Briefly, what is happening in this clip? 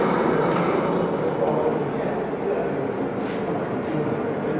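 Steady hum of workshop machinery holding a couple of steady tones, with a few sharp metal clinks and knocks as a cast-iron taper bush and pulley are handled.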